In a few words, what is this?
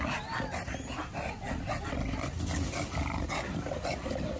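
dog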